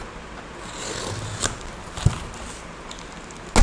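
Scissors slitting the packing tape on a cardboard box, with a scratchy cutting noise and a couple of sharp clicks. Near the end a short, loud burst of noise as the box flaps are pulled open.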